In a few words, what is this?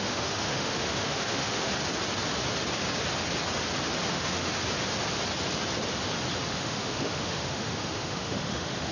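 ambient noise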